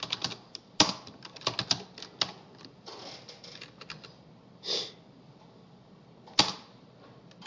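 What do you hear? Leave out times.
Typing on a computer keyboard: irregular runs of key clicks separated by short pauses, with a few louder single key presses.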